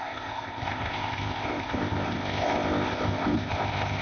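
Tractor diesel engine running under load as it tows a loaded sugar cane trolley, a steady low drone that grows louder about half a second in as the tractor comes closer.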